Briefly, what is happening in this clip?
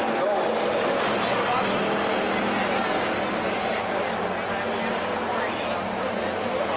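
Slingshot dirt race cars' small engines running at speed as they lap the track, a steady, loud drone of engine noise with pitch wavering as cars pass.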